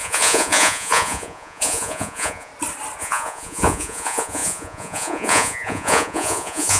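Inflated latex balloons rubbing and squeaking against one another as they are pressed and twisted together into a cluster, in short irregular squeaks.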